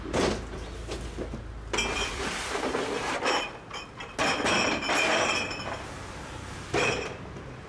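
Hard objects clinking and clattering, a few separate knocks and then a burst of rattling with a ringing tone, loudest about four and a half seconds in, with one more knock near the end.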